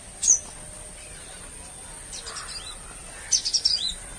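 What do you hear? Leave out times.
Purple-rumped sunbird giving sharp, high-pitched falling calls in scattered bursts.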